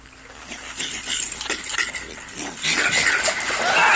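Film soundtrack: a small animal squeaking and squealing over splashing bathwater, quiet at first and growing much louder from about three seconds in.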